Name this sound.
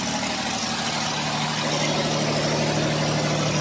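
tractor engine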